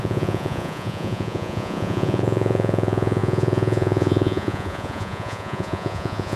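Kawasaki Ninja motorcycle engine running at low road speed with a steady exhaust pulse. It grows louder as the throttle opens about one and a half seconds in, then eases back a couple of seconds later.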